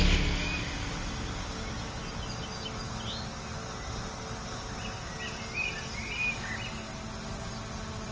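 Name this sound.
vehicle and birds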